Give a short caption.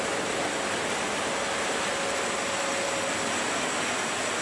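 Steady loud roar inside a military transport aircraft's cabin in flight: engine noise and rushing air through the open jump door, with a faint steady hum running through it.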